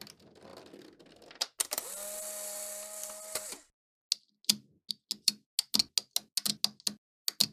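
Small neodymium magnetic balls clicking and snapping together as strips of them are set onto a magnetic-ball structure, with a run of sharp clicks, about three or four a second, in the second half. In the middle, a steady hiss with a held low hum lasts about two seconds.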